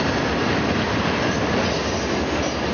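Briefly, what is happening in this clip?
A long, slow-moving CN freight train's cars rolling past close by: steady rumble of steel wheels on rail.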